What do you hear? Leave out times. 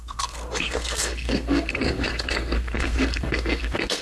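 Close-miked mukbang eating sounds.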